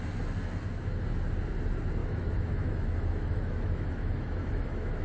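Steady low rumble of engines around a city harbour, from ferries and traffic, with no sharp events. It grows slightly louder about one and a half seconds in.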